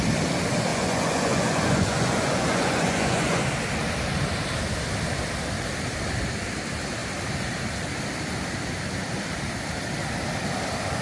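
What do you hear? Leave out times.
Muddy flash floodwater rushing over its banks in a thunderstorm, with rain and a low rumble.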